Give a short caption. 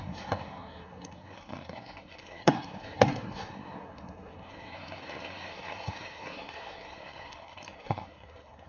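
Aerial firework shells bursting: about twenty sharp bangs at irregular intervals.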